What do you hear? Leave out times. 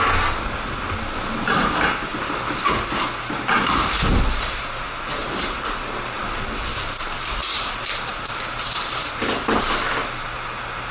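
Trading card and plastic card holders being handled on a table.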